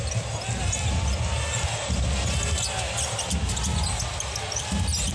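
Basketball being dribbled on a hardwood court during live play, with irregular thuds, short high squeaks from players' shoes and steady arena crowd noise underneath.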